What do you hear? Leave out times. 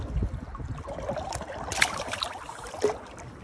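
Shallow river water running and trickling, with uneven low rumbles and a few sharp clicks scattered through.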